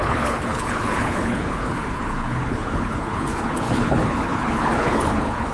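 Steady street ambience: a continuous wash of traffic noise and background bustle, with faint scattered ticks.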